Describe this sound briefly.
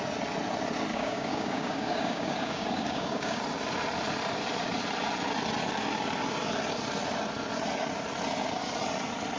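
Hand-held brass blowlamp burning steadily with a continuous rushing hiss, its flame played over the heat-shrink breakout of an 11 kV XLPE cable termination to shrink it.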